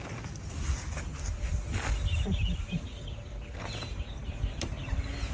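Outdoor ambience: an uneven low rumble with faint scattered rustles, and one sharp click nearly five seconds in.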